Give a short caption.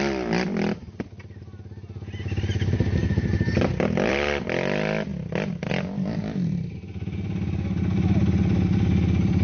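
ATV engine revving hard in bursts, its pitch swinging up and down as it works up a rocky rut.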